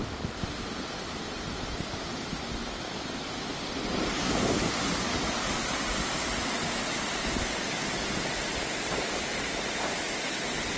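Steady rushing water of a waterfall, becoming louder and brighter about four seconds in.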